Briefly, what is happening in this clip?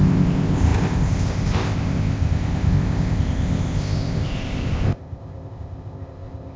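Go-karts running laps on an indoor track, a steady, dense drone in a large hall.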